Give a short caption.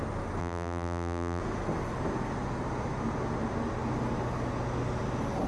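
Heavy truck's diesel engine running with tyre and road noise while driving, heard from outside the cab.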